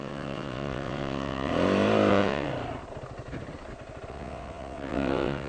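Yamaha dirt bike engine running at low throttle, revving up briefly about one and a half seconds in, then again more lightly about four and a half seconds in.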